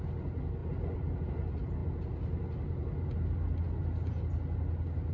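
Steady low rumble of a moving train heard from inside the carriage: wheels running on the rails.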